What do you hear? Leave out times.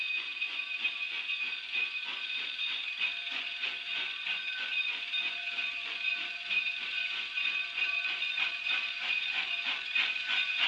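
Cumbres & Toltec K-36 2-8-2 narrow-gauge steam locomotive No. 489 departing with its passenger train: steam hissing, a rapid clatter of the train rolling by, and a steady high squeal throughout.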